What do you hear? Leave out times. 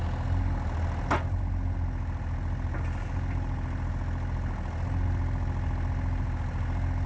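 John Deere 35G mini excavator's diesel engine running steadily as the hydraulic boom, arm and bucket are worked.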